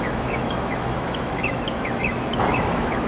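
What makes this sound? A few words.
ship engine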